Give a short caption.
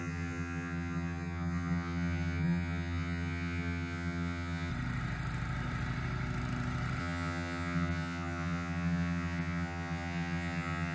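Riding lawn mower's engine running steadily under mowing load, a constant even drone.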